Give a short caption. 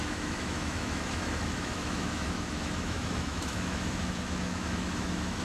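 Bus engine and road noise heard from inside the cabin while driving: a steady drone with a constant low engine hum.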